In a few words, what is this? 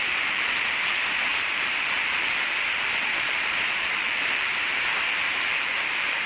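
hailstorm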